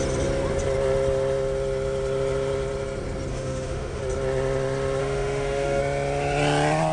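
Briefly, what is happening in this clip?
Sport-bike engine running at a steady pace.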